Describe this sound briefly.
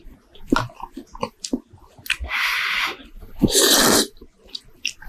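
A person slurping thick noodles from a bowl of beef noodle soup.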